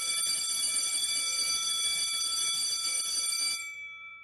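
Electric school bell ringing loudly for about four seconds, then stopping, its tone dying away over the last second.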